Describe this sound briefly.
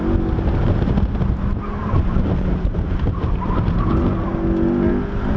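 Honda S2000's 2.0-litre four-cylinder engine, heard from inside the open cockpit, being driven hard around an autocross course: revs rising and falling through the gears.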